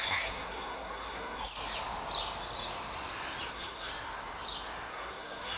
Completely surrounded by trees and bushes, away from the river path, early on a Sunday morning.
Dorchester, UK, June 2017